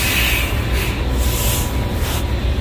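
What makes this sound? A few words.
rumble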